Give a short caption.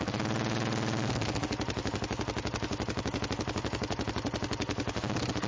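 Motorcycle engine running steadily under way, recorded from a camera on the bike, with wind rush.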